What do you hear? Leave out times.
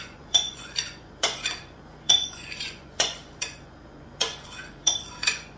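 Metal spoon clinking and scraping against a glass mixing bowl as salmon tartar is spooned out of it.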